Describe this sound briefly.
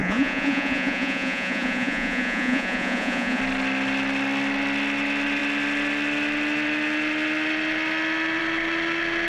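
Suzuki GSR600 motorcycle's inline-four engine running at speed with a high, steady note.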